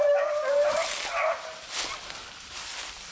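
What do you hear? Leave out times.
A pack of beagles baying on a rabbit's trail.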